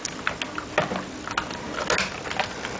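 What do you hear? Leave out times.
Plastic access cover being fitted back onto the plastic underside of a laptop: light, irregular clicks and taps as it is pressed and shifted into place, with a few sharper clicks among them.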